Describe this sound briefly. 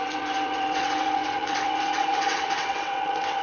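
BYD K9M electric bus's electric drive whining as the bus accelerates, heard inside the cabin.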